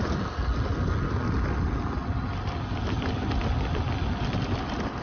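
Wind rushing and buffeting over the microphone, with tyre noise from a road bike rolling on tarmac, making a steady, noisy rumble.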